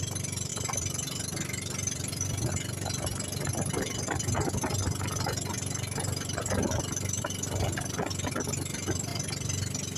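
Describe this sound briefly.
Engine of a motorized outrigger boat (bangka) running steadily under way, a continuous low drone with a hiss of water and air over it.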